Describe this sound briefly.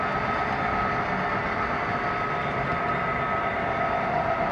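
Model double-stack container train running on the track.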